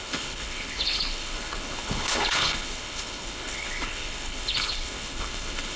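Two sharp knocks about a quarter second apart, from bamboo slats of a hut wall being handled, with a few faint lighter clicks around them. Faint short bird chirps come in twice.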